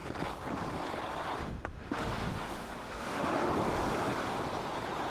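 Skis sliding and scraping over snow with wind rushing over the microphone at speed. The noise drops out briefly about one and a half seconds in, then picks up again.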